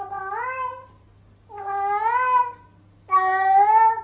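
A domestic cat meowing three times, each meow about a second long with a rising-and-falling pitch. The meows have a name-like shape that is read as the cat saying 'Nicole', 'Nicole', 'Taho'.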